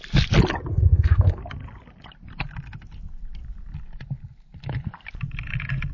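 A splash about half a second in as a spearfisher dives under, then underwater water movement and gurgling with scattered sharp clicks while the speargun's rubber bands are loaded.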